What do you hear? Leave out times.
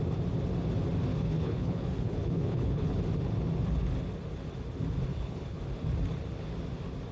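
Steady low rumble of tyre and engine noise from a car cruising on an expressway.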